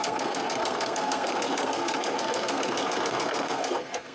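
Electric home sewing machine stitching a quarter-inch seam at a steady speed: an even motor hum with rapid, regular needle ticking. It stops about four seconds in, and a couple of single clicks follow.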